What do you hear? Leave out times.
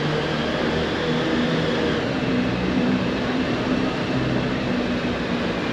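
Lifted Jeep's engine running steadily at low speed as it crawls forward, its pitch stepping slightly up and down.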